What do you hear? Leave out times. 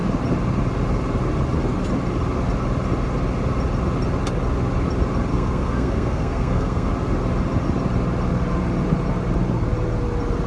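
Tractor engine running, heard from inside the cab.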